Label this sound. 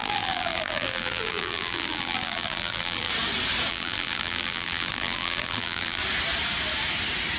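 siren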